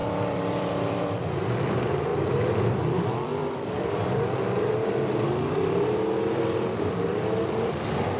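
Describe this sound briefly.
Several demolition derby cars' engines revving up and down at once, loud and continuous, their pitches rising and falling over one another.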